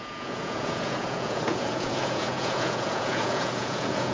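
Rescue helicopter running on the ground: a steady rushing noise of engines and rotor with a constant low hum, growing a little louder in the first second.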